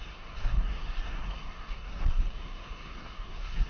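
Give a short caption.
Whitewater rapids rushing around an inflatable raft, with wind buffeting the microphone in a low rumble.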